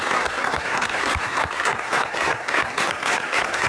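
Studio audience applauding, many hands clapping in a dense, steady stream.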